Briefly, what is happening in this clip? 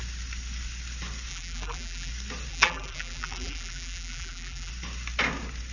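Pork chops being seared on a very hot barbecue grill.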